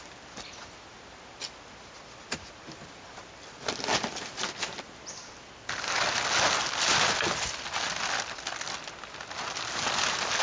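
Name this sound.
tarp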